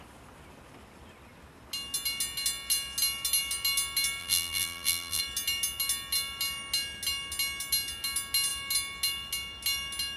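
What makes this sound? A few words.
crossing bell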